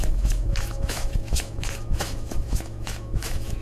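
A deck of tarot cards being shuffled by hand: an irregular run of quick card flicks and taps.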